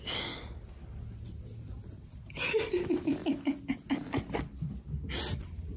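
A woman laughing: a quick run of breathy 'ha' pulses, falling in pitch, starting about two and a half seconds in and lasting about two seconds.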